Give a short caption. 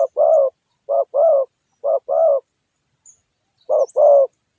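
Spotted dove cooing close by.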